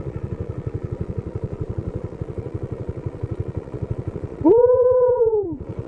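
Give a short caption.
Motorcycle engine running steadily while being ridden, heard from on the bike.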